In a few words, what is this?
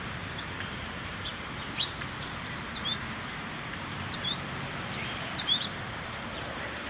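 bird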